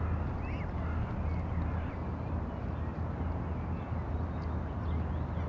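Outdoor ambience: a steady low rumble on the camera microphone, with faint, scattered short bird calls and chirps over it.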